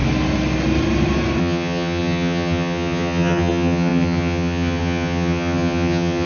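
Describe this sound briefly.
Interior of a Volgabus-5270.G4 city bus under way.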